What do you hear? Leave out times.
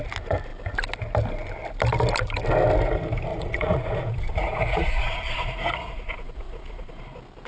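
Handling noise from a waterproof camera underwater and at the surface: irregular sharp knocks and clicks with bursts of rushing water.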